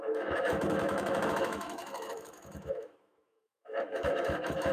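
Innova Classic 22-inch longarm quilting machine stitching free-motion feathers, the needle running in a fast, even rhythm. It stops a little after three seconds in and starts stitching again about half a second later.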